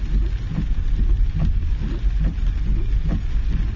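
Steady low rumble of a car heard from inside the cabin in heavy rain, with scattered faint taps of rain on the body and windshield.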